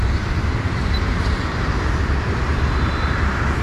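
Steady road traffic noise from a busy multi-lane road: a constant low rumble of passing vehicles, with no single vehicle standing out.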